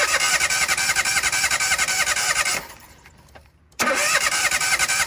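Starter motor cranking the Toyota 1KR three-cylinder engine in two bursts, the first nearly three seconds and the second about two seconds after a short pause, each with a fast even pulse and a steady whine. It is turned over with one spark plug out of its hole and clamped to the engine to check the spark of the modified plug.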